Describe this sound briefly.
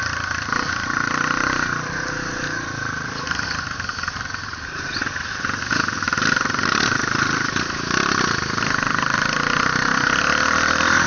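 Dirt bike engine running as it rides over a rough trail.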